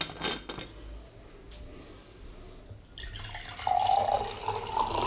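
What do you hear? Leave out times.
A few short clicks.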